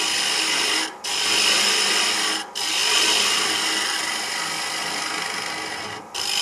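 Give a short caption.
Carbide-tipped lathe finishing tool cutting the inside of a spinning kiln-dried cherry bowl blank.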